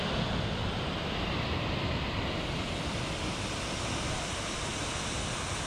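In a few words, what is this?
wind noise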